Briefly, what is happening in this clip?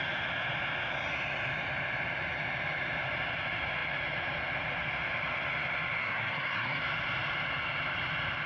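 Embraer E190's twin turbofan jet engines spooling up for takeoff.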